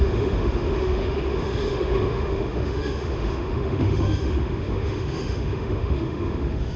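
Electric tram running away along the track, its low hum and rumble fading over the first few seconds. Birds chirp repeatedly throughout.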